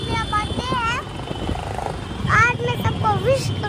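High-pitched voices calling in swooping, rising-and-falling tones, in short bursts over a steady low rumble.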